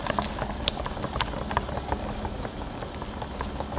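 Wire balloon whisk beating thick cream-cheese batter in a glass bowl: faint, quick wet clicks and squelches, busiest in the first two seconds and sparser after.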